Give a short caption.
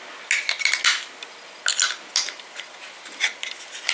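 Small sharp plastic clicks and taps from a ZEXUS LED headlamp being handled: its battery cover opened, batteries pushed into the compartment and the cover pressed shut.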